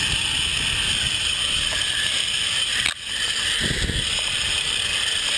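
Zipline trolley pulleys running fast along the steel cable, a loud steady whirring hiss, with wind rumbling on the microphone. There is a brief dropout about halfway through.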